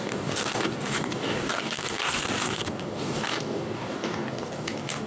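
Clear plastic photocard sleeves crinkling and crackling as the cards are handled, a run of short crackles over the first three and a half seconds or so, then only faint rustling.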